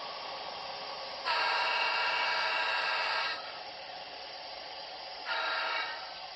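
HO scale model trains running on the layout with a steady rolling noise, and a model locomotive's sound unit blowing its horn: one long blast of about two seconds, then a short one near the end.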